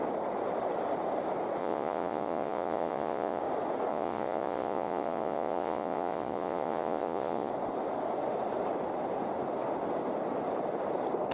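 Steady rushing of whitewater pouring over a rocky waterfall. Near the end there is a sharp knock, then the rushing breaks up and drops away to a muffled near silence, as heard with the microphone plunged into the foaming water.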